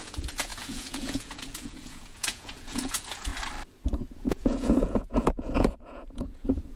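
Dense bamboo and brush rustling and crackling as someone pushes through it on foot, leaves and stems scraping past the camera. From about halfway in, irregular low thumps of the undergrowth knocking against the microphone.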